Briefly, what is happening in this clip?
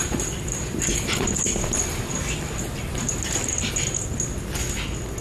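Pug puppy playing around its dog bed: small whimpering noises with scattered thumps and rustles.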